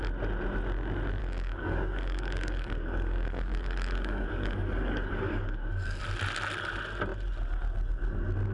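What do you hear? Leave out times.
Jet boat running at high speed across open water, its engine drone mixed with rushing wind and water.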